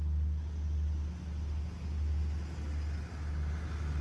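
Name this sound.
diesel train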